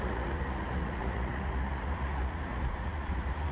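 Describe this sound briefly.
Road traffic heard from a moving bicycle, with heavy wind rumble on the action camera's microphone.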